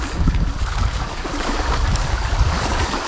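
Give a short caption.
Wind buffeting the microphone: a low rumble over a steady rush of wind and lake water.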